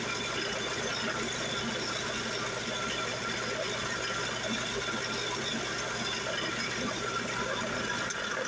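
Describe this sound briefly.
A DuraCraft 8-inch benchtop drill press running steadily at its top speed of about 3270 rpm while a tiny 0.4 mm bit drills into brass.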